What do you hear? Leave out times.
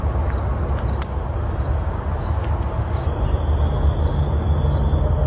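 Steady chorus of insects trilling high in the summer woods, over a constant low rumble.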